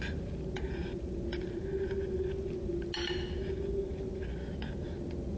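Metal spoon clicking and scraping in a bowl of puree, with scattered small clicks and one sharp clink about three seconds in. A faint steady low tone sits underneath.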